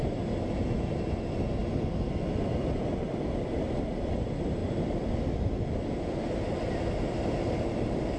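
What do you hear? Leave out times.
Yamaha FZR600R's inline-four engine running at steady cruising speed, under heavy wind rush on the rider-mounted microphone.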